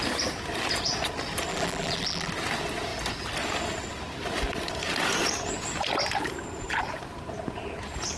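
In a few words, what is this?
water splashing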